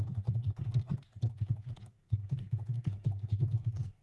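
Fast typing on a computer keyboard: a dense run of keystrokes with a brief pause a little past two seconds in.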